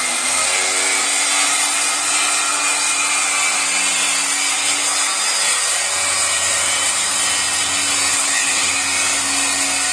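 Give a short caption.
Handheld power saw cutting a slot through OSB roof sheathing, its motor whining and shifting in pitch under load.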